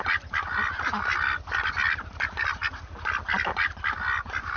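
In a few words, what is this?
duck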